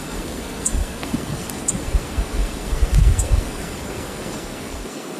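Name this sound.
bird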